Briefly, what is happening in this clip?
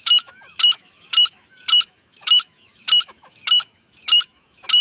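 Grey francolin calling.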